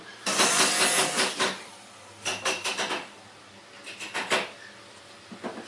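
Workshop knocks and clatter: a loud noisy burst lasting about a second, then three short clusters of sharp knocks and clicks.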